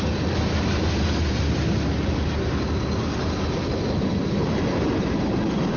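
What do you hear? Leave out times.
Freight cars (tank cars, flatcars and covered hoppers) rolling past close by, with a steady rumble and clatter of steel wheels on the rails.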